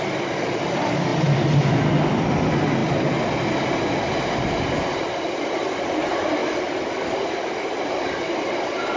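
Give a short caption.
Freightliner Class 70 diesel locomotive, with its GE PowerHaul V16 engine, draws closer and passes with a deep engine drone. A long train of loaded container wagons follows, their wheels rumbling over the rails.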